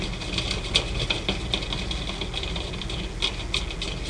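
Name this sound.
background noise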